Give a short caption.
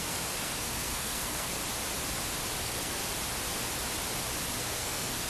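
Steady, unchanging static hiss, strongest in the high frequencies, with no speech or other sounds.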